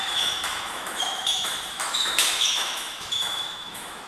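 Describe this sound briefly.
Table tennis balls clicking off the table tops and rackets in irregular runs of short, sharp hits, from this match and a neighbouring table, with people talking in the background.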